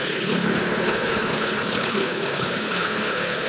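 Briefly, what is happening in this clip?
Makita electric nibbling shears cutting through a coated steel metal roof tile sheet.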